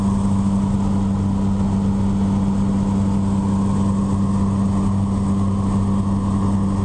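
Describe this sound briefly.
Loud, steady drone of a de Havilland DHC-3 Otter floatplane's engine and propeller at takeoff power, heard from inside the cabin during the takeoff run and climb-out.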